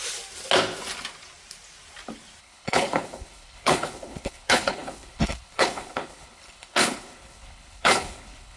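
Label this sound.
bamboo poles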